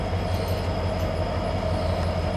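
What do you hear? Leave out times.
Union Pacific diesel freight locomotives approach and pass close by hauling tank cars, their deep engine rumble growing steadily louder.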